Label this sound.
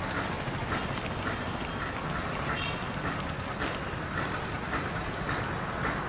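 vehicle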